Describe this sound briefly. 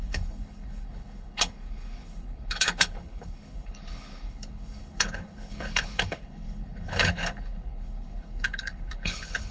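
Steel wrenches clinking and scraping: a combination wrench and an adjustable crescent wrench knocking on the serpentine belt tensioner's nut and bolt as the tensioner is tightened.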